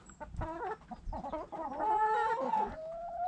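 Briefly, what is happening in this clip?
Chickens clucking in a string of short calls.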